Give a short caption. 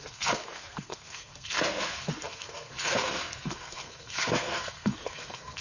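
Water being bailed out of a shallow ditch pool with a plastic bucket.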